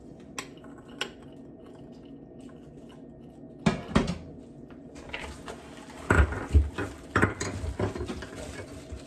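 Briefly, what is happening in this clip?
A spoon knocking and scraping in a plastic mixing bowl, with a glass jar being handled, as dried cranberries go into a sticky dough. The clicks and taps are irregular.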